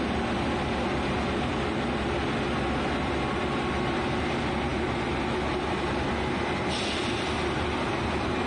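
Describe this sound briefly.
Electric locomotives rolling slowly past at close range, making a steady, loud running noise.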